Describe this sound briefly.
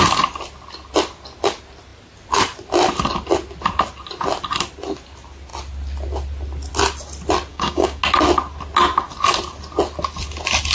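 Close, crunchy chewing of fried dried fish: a run of irregular crisp crunches.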